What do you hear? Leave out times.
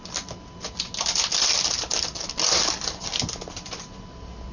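Stiff chromium trading cards sliding and flicking against each other as a stack is thumbed through: a run of small clicks.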